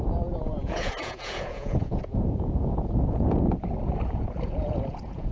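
Wind buffeting the microphone and choppy water lapping against a kayak's hull, with a burst of splashing about a second in that lasts about a second.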